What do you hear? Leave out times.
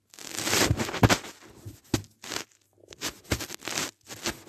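Hot Wheels blister pack being torn open.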